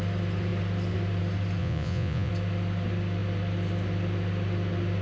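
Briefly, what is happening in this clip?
Hinari microwave oven switched on and running with a steady electrical hum.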